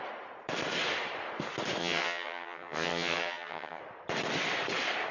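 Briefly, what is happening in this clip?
Daniel Defense MK18 short-barrelled 5.56 mm rifle firing rapid strings of shots, each shot trailing off in echo.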